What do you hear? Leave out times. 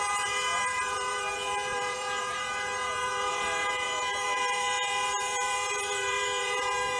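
Vehicle horns honking in one long, unbroken blast, two or more horn notes overlapping, sounded by drivers held up by a road blockade; faint voices lie beneath.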